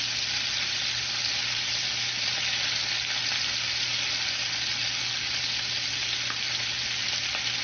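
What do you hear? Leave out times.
Shrimp searing in hot oil in a frying pan: a steady, loud sizzle. A few light clicks of tongs against the pan are heard scattered through it as the shrimp are turned.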